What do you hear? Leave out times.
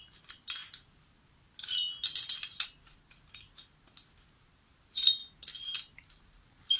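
Metal tools clicking and clinking in short runs with pauses between, as a small socket wrench fitted over a long Allen key tightens the cylinder head bolts of a 29cc Baja two-stroke engine crisscross.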